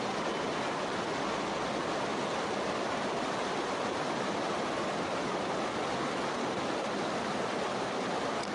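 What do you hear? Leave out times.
Shallow stream water flowing, a steady even rush that does not change.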